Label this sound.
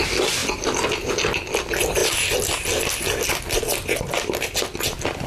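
eating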